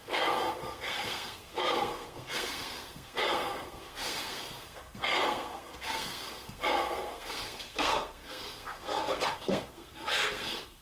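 A man panting hard, with heavy breaths about every second and a half, winded from exertion while running in place between burpees.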